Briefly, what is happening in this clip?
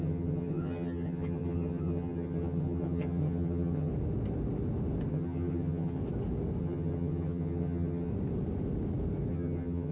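Jet airliner cabin noise in cruise flight, heard at a window seat: a steady, loud low rush of engine and airflow with a faint steady hum under it.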